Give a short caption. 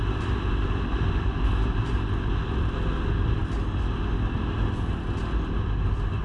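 Dirt bike engine running steadily while the bike rides a gravel trail, heard from a camera on the bike, with a constant rushing rumble and a few light knocks.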